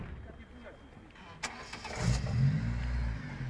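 Opel Corsa B hatchback's petrol engine running low as the car moves, then revving up and getting louder about halfway through.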